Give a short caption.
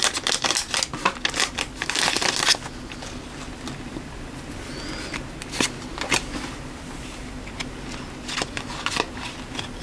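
A foil trading-card booster pack being torn open and crinkled in the hands.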